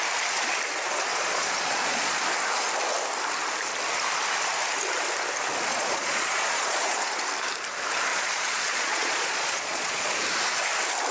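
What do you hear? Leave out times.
Masses of broken ice shards jostled by waves.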